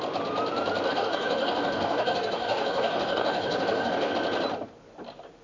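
Brother Innov-is F420 computerised sewing machine stitching a close zigzag. Its motor whine is still rising for the first second as it speeds up, then it runs steady with a fast, even needle rhythm and stops abruptly about a second before the end.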